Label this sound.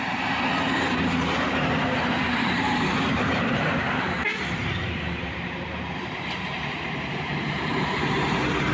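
road traffic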